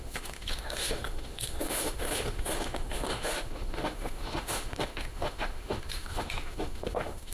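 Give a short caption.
A person eating close to the microphone: crunchy bites and wet chewing clicks, one after another, as she chews braised chicken, potato and green chili peppers.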